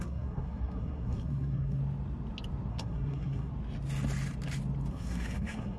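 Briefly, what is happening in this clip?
Low steady hum of a running car heard from inside the cabin, with a few short scrapes of a spoon in a paper cup of shaved ice.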